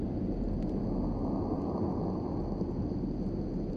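Dense low rumbling wash with a faint steady high whine above it, as a heavy metal track with its lead guitar removed rings out at its end.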